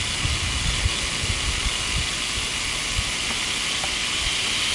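Steady, high-pitched hiss of a summer insect chorus, with scattered low thumps on the microphone.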